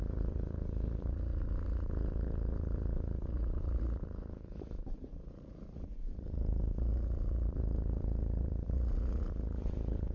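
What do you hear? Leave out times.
Tabby cat purring steadily while being stroked by hand.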